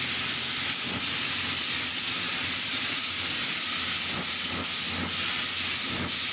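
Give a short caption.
Compressed-air paint spray gun hissing steadily as it sprays paint, with a few momentary breaks where the spray stops.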